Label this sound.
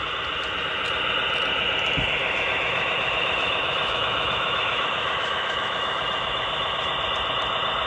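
model train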